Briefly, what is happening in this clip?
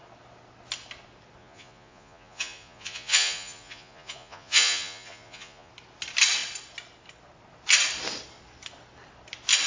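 Telescoping steel high-low bar of a Merits electric bed being extended hole by hole.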